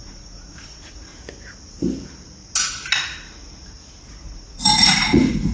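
A metal spoon tapping and scraping against a small glass bowl as sauce is scooped into a glass mixing bowl: a soft knock, two sharp clinks, then a louder clatter of ringing clinks near the end.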